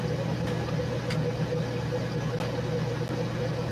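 A steady low hum with a faint higher tone running through it, and a few faint ticks.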